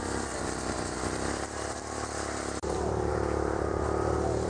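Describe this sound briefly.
Two-stroke brush cutter engines running and revving up and down while cutting grass and weeds.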